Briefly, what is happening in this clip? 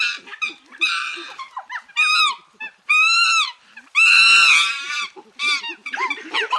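Chimpanzees calling: a quick run of short hooting calls.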